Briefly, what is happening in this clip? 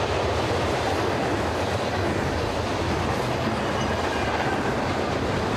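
Freight train cars rolling past, steel wheels running on the rails in a steady, continuous noise.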